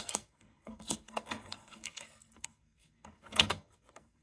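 Patterned scrapbook paper being handled and cut on a tabletop: irregular light clicks and taps with soft paper rustle, the loudest cluster about three and a half seconds in.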